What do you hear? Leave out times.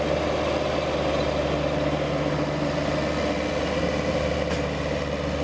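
Scat Trak 1700C skid steer's Detroit Diesel four-cylinder diesel engine running steadily.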